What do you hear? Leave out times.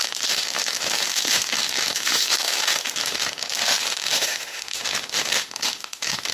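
Plastic instant-noodle wrapper crinkling and tearing as it is opened and the noodle block and seasoning sachets are pulled out by hand. There is one long stretch of crinkling.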